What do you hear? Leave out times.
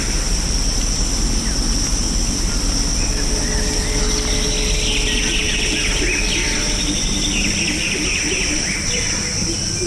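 Forest ambience: a steady, high-pitched drone of insects.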